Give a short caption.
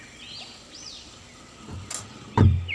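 Small birds chirping in short repeated bursts of quick trills, over a steady low hiss.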